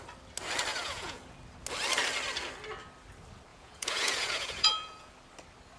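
Electric drill with a bit just under an inch wide boring into a coast live oak trunk, run in four short bursts of about a second each. The motor's pitch shifts within each burst as the hole is started at an angle and then straightened. A short sharp click comes right after the last burst.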